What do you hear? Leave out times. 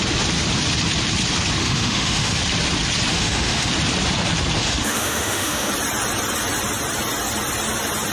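Heavy rain pouring down in a steady hiss.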